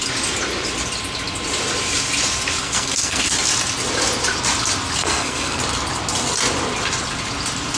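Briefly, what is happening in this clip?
A bag rustling and crinkling, with irregular sharp clicks and snaps, as a cockatoo pokes its beak and head into it and steps about on a tiled counter.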